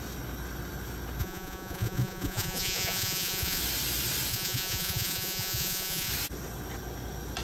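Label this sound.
water tap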